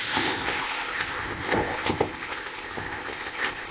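Metal spoon stirring shredded banana trunk heart, pork ribs and jalapeños in a metal pot over high heat: a steady sizzle with a few light clinks and scrapes of the spoon against the pot.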